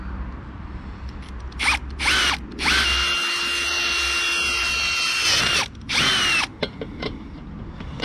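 Cordless drill boring a hole through a metal tube in several bursts. There are two short spins, a long run of nearly three seconds, another short spin, and a run of about a second near the end. The motor whine glides up as it spins up and down as it stops each time.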